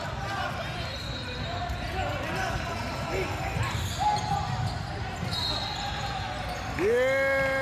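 Basketball game in a large echoing gym: a ball dribbled on the hardwood, brief sneaker squeaks and a steady murmur of spectators. About six and a half seconds in, someone lets out one loud, drawn-out shout.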